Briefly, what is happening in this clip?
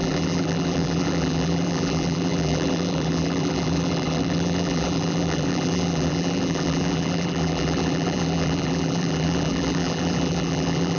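Cabin noise of a McDonnell Douglas MD-88 heard from a rear window seat near its tail-mounted Pratt & Whitney JT8D turbofans: a loud, steady engine drone with a low hum and a rhythmic low pulsing.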